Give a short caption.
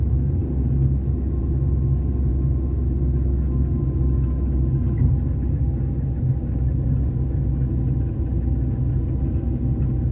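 Moving road vehicle's engine and tyre noise heard from inside, a steady low rumble while driving along at speed.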